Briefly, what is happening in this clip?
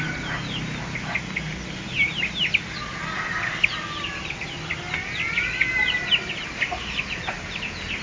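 Farmyard birds calling: many short, rapid chirps throughout.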